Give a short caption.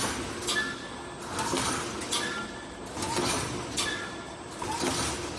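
Automatic wire mesh panel welding machine, fed with pre-cut line and cross wires, running through its repeating weld cycle.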